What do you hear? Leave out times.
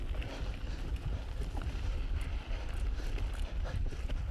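Wind buffeting the microphone in a steady low rumble during a fast mountain-bike descent, mixed with the rattle of the bike and its tyres over a rough dirt trail.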